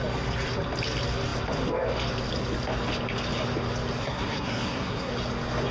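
Handheld shower spraying water steadily onto an Old English Sheepdog's long wet coat in a bathtub, rinsing out conditioner, with small splashes and drips. There is a brief louder splash about two seconds in.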